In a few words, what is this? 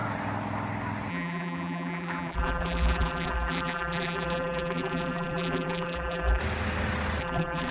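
backhoe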